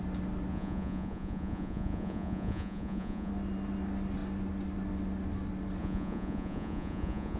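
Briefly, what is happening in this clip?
Leyland Olympian 11-metre double-decker bus engine and transmission pulling the bus along, heard from on board.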